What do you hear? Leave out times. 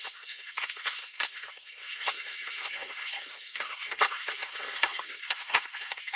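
Packing tape being peeled off a cardboard box, a dense irregular crackle.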